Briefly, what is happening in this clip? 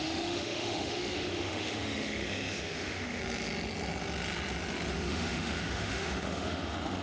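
Offshore racing powerboats accelerating hard past one after another, their loud engine notes rising and falling as each goes by. Beneath them runs a steady rush of wake and spray.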